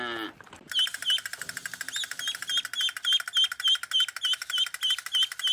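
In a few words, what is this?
cattle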